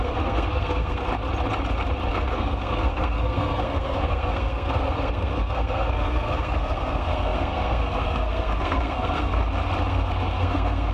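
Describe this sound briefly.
305 sprint car's V8 engine running hard under racing load, heard from the cockpit, loud and steady throughout as the car laps a dirt oval.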